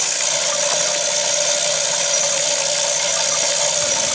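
Tripod game feeder's spinner motor running and broadcasting corn: a steady whir over a hiss of scattering feed, the feeder working on its test cycle.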